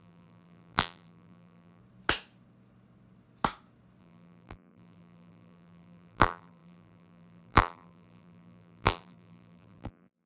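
Single hand claps, one sharp clap at a time about every second and a quarter, six in all with a longer gap in the middle and two fainter clicks between them, over a faint steady hum.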